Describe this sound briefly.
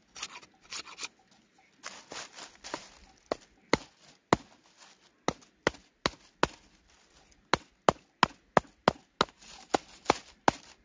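A knife blade cutting and shaving a thin wooden stick.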